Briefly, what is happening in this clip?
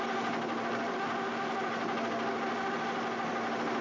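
Giddings & Lewis horizontal boring mill running under power.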